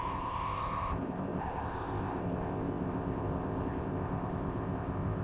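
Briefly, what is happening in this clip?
The Ariel Atom 3.5's supercharged 2.0-litre Honda K20 four-cylinder accelerating hard.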